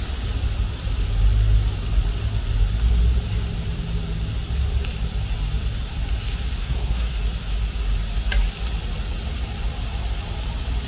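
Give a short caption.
Food frying in a hot pan, a steady sizzle with some stirring, over a continuous low rumble.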